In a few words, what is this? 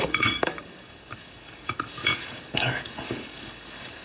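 lock cylinder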